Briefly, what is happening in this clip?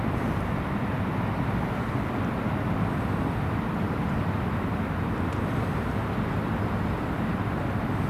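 Steady traffic noise: an even rumble of vehicles and tyres on the road.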